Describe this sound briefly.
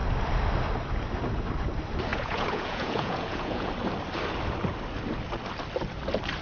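Wind buffeting the microphone over the rush and splash of water along the hull of a small sailing dinghy under way in a choppy sea.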